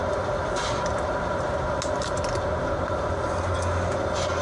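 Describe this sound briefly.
Fishing vessel's engine and machinery droning steadily in heavy seas, a constant low hum with a few light clicks and rattles here and there.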